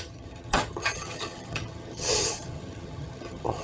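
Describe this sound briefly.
Sharp plastic clicks and knocks as a plastic pry tool and fingers lever at the plastic retaining clips holding a board in an oscilloscope's chassis, about seven of them.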